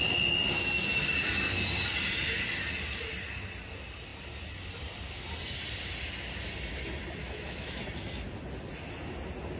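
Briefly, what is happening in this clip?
Freight train of tank cars and covered hoppers rolling past, with a steady low rumble and high-pitched steel wheel squeal as it takes a curve.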